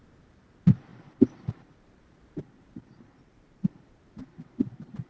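A scattering of soft, irregular thumps and clicks, about nine of them, unevenly spaced, over a faint background hum.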